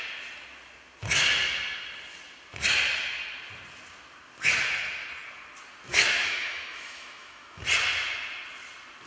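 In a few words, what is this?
martial arts uniform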